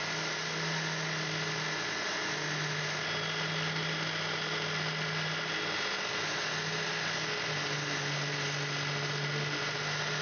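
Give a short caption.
Belt grinder running with a wooden axe handle pressed against its sanding belt: a steady motor hum under the hiss of abrasive on wood.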